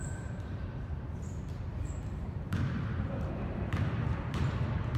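A basketball dribbled on a gym floor at the free-throw line: four bounces, the first about halfway in, over a low murmur of voices in the hall.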